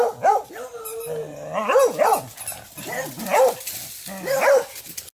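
A hound barking: a quick run of barks, a drawn-out bay, then single barks about a second apart. The sound cuts off suddenly near the end.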